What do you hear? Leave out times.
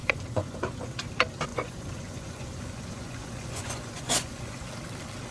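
Squid and bell pepper stir-frying in a wok: a steady sizzle with the wooden spatula clicking and scraping against the pan.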